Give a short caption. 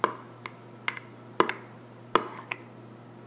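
A metal spoon clinking against a small glass bowl while stirring yogurt into a thick beet purée: about a dozen sharp clinks at irregular intervals.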